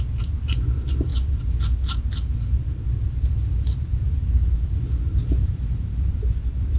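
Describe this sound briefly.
Fine-toothed metal comb scratching across the scalp to lift dry dandruff flakes.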